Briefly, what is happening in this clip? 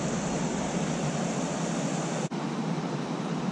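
Creek water rushing steadily, an even hiss of flowing water.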